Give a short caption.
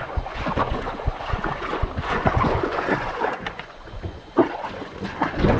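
Water splashing and churning around a kayak under way on a river, in uneven surges, with wind rumbling on the microphone.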